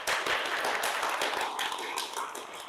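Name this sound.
applause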